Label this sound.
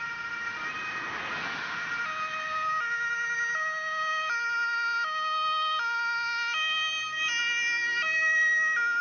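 siren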